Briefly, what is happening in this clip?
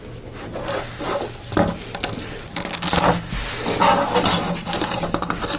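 Small wheels built from LEGO plates set spinning on edge on a hard tabletop.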